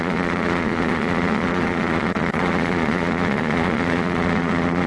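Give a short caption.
A large engine idling steadily with an even, unchanging hum.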